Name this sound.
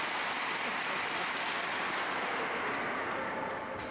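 applause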